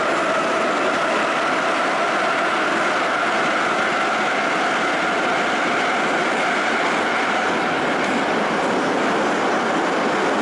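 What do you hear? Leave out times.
An 81-717/714 metro train running at speed, heard from inside a passenger car: a loud, steady noise of wheels on rails.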